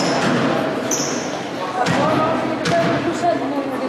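A basketball bouncing on a hardwood court floor, a few separate sharp bounces as the ball is handed to the shooter at the free-throw line, with voices talking in the gym.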